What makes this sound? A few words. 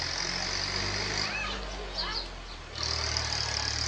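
engine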